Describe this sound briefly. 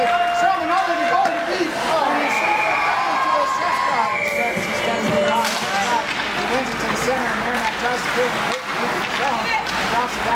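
Several people talking at once in the stands of an ice rink, with a few sharp clacks of sticks and puck now and then.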